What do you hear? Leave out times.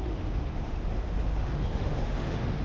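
Steady low rumble of road traffic on a city street.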